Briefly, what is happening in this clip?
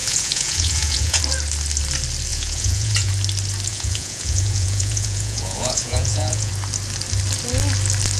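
Garlic and onions sizzling in hot oil in a wok, a steady frying hiss, with a metal spatula scraping and clicking against the pan as they are stirred. A low rumble comes and goes underneath.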